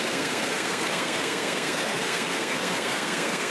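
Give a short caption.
Whitewater river rapids rushing over boulders: a steady, unbroken rush of water.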